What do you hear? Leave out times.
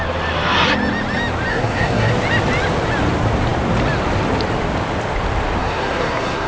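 Birds calling, goose-like honks.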